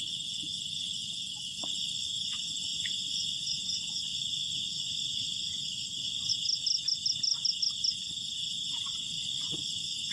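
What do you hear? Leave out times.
Night-time insect chorus: a steady high-pitched trill.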